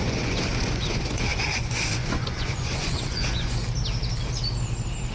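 Small birds chirping and calling with quick high notes, busiest in the second half, over a steady low hum. A few short clicks or rustles come in the first couple of seconds.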